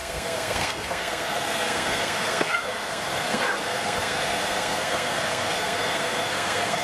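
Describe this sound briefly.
Henry vacuum cleaner motor running steadily.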